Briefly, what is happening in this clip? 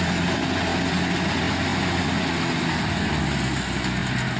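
Kubota DC-70G Plus combine harvester running steadily as it harvests rice.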